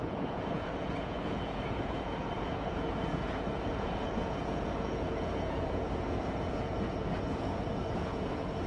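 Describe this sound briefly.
Freight wagons of a passing train rolling by on steel rails, the rumble growing steadily louder.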